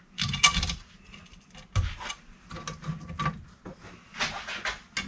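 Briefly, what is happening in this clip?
Metal clinking and rattling of a Husqvarna saw chain being handled on a chainsaw bar clamped in a vise.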